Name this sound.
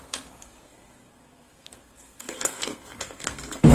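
plastic bag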